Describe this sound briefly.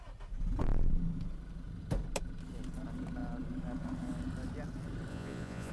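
Toyota Hilux 2GD 2.4-litre four-cylinder turbodiesel starting.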